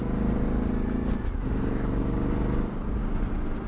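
Suzuki V-Strom V-twin motorcycle engine running steadily under way, its note breaking briefly about one and a half seconds in.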